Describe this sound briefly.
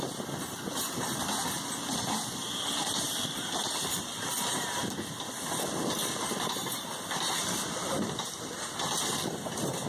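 Electric multiple unit suburban train rolling past at low speed: a steady rumble of the coaches with irregular knocks and clatter from the steel wheels over rail joints.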